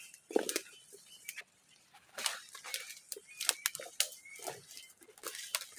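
Footsteps and brushing through dense forest undergrowth: irregular crackles and rustles of leaves and twigs.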